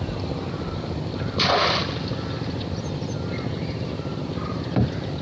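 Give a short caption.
A wire-mesh fish trap set down into wet marsh grass beside a boat.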